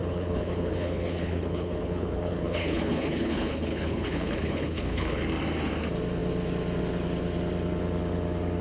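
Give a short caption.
Wood chipper's gas engine running at speed while dried branches are fed in, with sharp cracking of wood being chipped.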